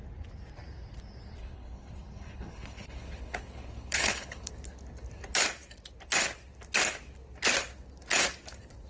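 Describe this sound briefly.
Garden rake being dragged through wet gravel and dead grass.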